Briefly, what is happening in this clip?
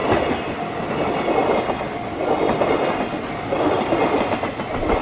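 Container wagons of a freight train rolling past close by.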